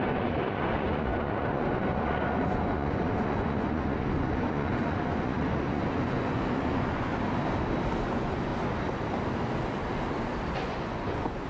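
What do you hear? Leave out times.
Airbus A380's four jet engines at take-off thrust.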